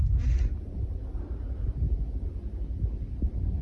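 Handling noise from a handheld phone camera being moved about a room: a low rumble with scattered soft thumps, and a brief rustle just after the start.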